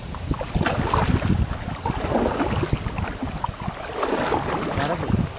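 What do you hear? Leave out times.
Water splashing and sloshing around a small boat moving through a reservoir, in uneven swishing surges, with wind rumbling on the microphone.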